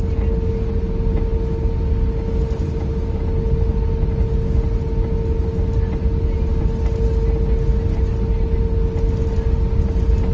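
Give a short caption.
Cabin noise of an Airbus A350-1000 airliner on the ground: a steady low rumble with a steady hum.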